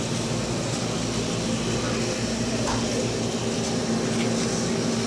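Steady hum and hiss of a convenience store's air-handling or refrigeration equipment, with no breaks.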